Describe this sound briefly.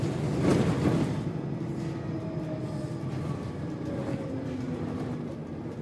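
Inside a Volvo B7RLE single-deck bus on the move.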